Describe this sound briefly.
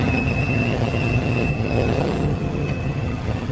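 Amtrak bilevel passenger cars rolling slowly past the platform as the train pulls in to stop, with a steady rumble and several drawn-out high squeals from the braking wheels.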